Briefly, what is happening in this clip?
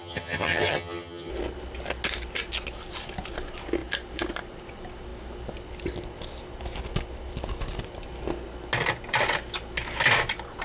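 Close-miked chewing and crunching of chunks of freezer frost: irregular crisp crunches.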